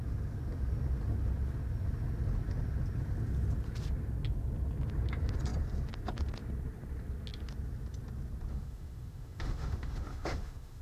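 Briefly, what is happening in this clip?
Car being driven, heard from inside the cabin: a steady low rumble of engine and road noise, with scattered small clicks and knocks.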